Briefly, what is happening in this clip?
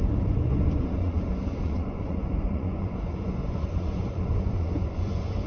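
Low, steady rumble of a car's engine and tyres heard from inside the cabin while driving.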